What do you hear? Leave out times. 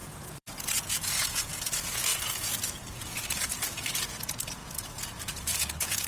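Dry twigs and dead leaves crackling and rustling in quick, irregular bursts as kittens paw and scramble through brush.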